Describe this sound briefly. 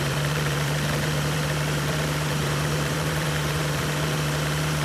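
Rotax 582UL two-stroke twin-cylinder aircraft engine running steadily with its propeller turning, during a ground run after carburettor cleaning.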